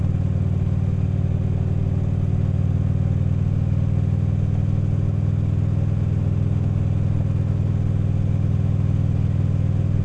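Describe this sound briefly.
Harley-Davidson V-twin motorcycle engine running at a steady cruising speed, its pitch holding level throughout.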